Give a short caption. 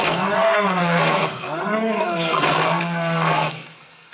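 Adult male lion roaring.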